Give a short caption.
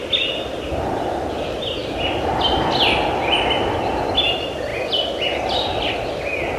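Birds chirping and calling over and over, over a steady background rush.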